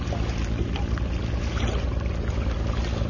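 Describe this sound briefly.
Outboard motor of a small rescue boat idling steadily, a low even hum, with wind noise on the microphone over it.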